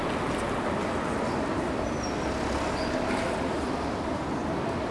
Rue de la République, Saint-Denis, France - Marché St Denis (no market)
This recording is one of a series of recording, mapping the changing soundscape around St Denis (Recorded with the on-board microphones of a Tascam DR-40).
25 May